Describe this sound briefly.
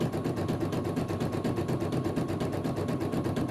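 CNY portable embroidery machine stitching a design: a fast, steady rattle of needle strokes as the hoop is driven along, with a steady high whine under it.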